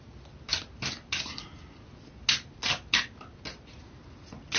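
A tarot deck being shuffled by hand: faint, short sliding slips of cards, about two a second in irregular little clusters, with a brief lull near the middle.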